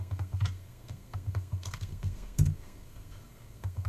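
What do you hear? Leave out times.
Typing on a computer keyboard: short, irregular runs of keystrokes with brief pauses between them.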